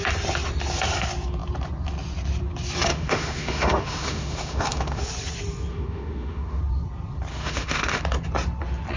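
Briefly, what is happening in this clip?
Large paper pages of a graphic novel being turned by hand: several faint swishing, rustling page turns with a few sharp clicks among them.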